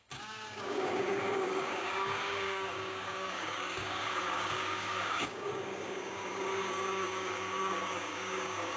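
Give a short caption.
Hand-held immersion blender running in a stainless steel pot, puréeing cooked pumpkin and potato soup with a steady motor hum and churning.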